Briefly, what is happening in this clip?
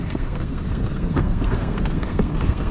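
Mountain bike riding fast down a dirt singletrack: tyre rumble and wind buffeting the microphone.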